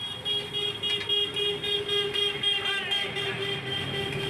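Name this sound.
vehicle horn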